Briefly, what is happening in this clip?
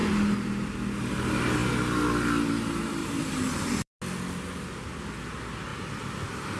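Heavy, slow-moving road traffic: the diesel engines of buses and trucks running close by.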